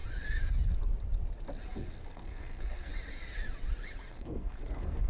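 Spinning reel being wound and working against a hooked fish, with short whines and mechanical clicking, over a steady low rumble.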